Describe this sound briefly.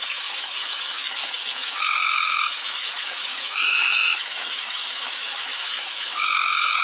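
Loud frog chorus: a dense, steady din of many frogs calling.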